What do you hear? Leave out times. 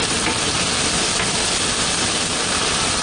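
Sliced onions, green chillies and ginger-garlic paste sizzling steadily in hot oil in a non-stick wok, stirred with a melamine spoon that scrapes across the pan a few times.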